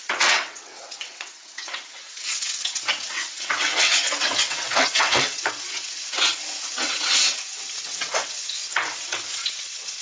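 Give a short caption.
Chopped onion and garlic frying in hot oil in a clay pot, sizzling loudly.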